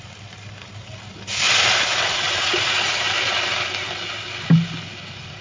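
Water poured into a hot steel kadai of oil-fried masala paste: a sudden loud sizzle and hiss about one and a half seconds in that slowly dies down. A single knock near the end.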